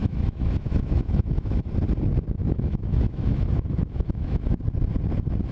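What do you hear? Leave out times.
Wind buffeting the microphone of a motorcycle riding at steady cruising speed, with the Honda CBR250R's single-cylinder engine running faintly beneath it.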